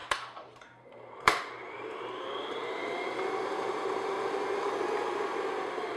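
Stand mixer motor whirring as its paddle beats vanilla into thick egg yolk and sugar batter. A few clicks come first, with a sharp click about one and a half seconds in. The motor's pitch then rises to a steady whine and falls away near the end as it slows.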